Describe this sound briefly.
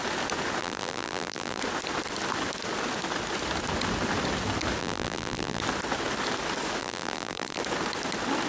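Rain falling steadily as an even hiss, with many irregular sharp taps of raindrops striking a nearby hard surface.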